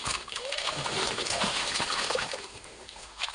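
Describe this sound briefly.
Live catfish thrashing in shallow water inside a fishing net, with splashing, sloshing and irregular wet slaps as hands grab at them.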